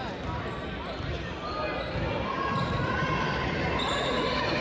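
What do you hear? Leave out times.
Basketball being dribbled on a hardwood gym floor, with voices in the echoing gym.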